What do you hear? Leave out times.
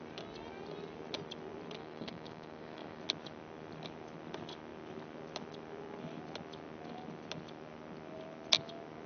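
Scattered small clicks and crackles of masking tape being pulled, pressed down between the frets of a maple guitar fretboard and trimmed with a blade, over a faint steady hum.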